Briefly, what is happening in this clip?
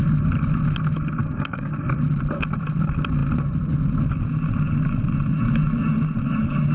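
Steady rumble of a mountain bike ridden fast on a dirt singletrack, picked up by a bike-mounted action camera: tyre and trail noise mixed with wind on the microphone and a constant low hum.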